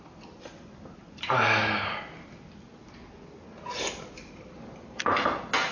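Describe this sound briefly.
Eating seaweed soup from a wooden spoon: a few short slurps.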